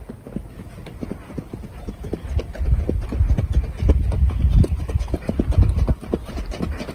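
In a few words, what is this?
horse hooves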